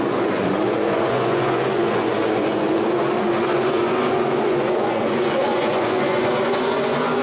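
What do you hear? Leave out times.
Several Sport Mod dirt-track race cars running laps together on a dirt oval, their engines a loud continuous drone whose pitch rises and falls as they go through the turns and straights.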